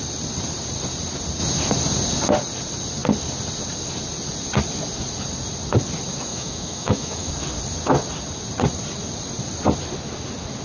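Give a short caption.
Punch needle being pushed through embroidery cloth stretched taut in a hoop.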